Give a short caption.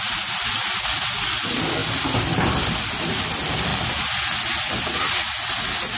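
Chicken strips, green chillies and capsicum sizzling in oil in a non-stick wok: a steady frying hiss.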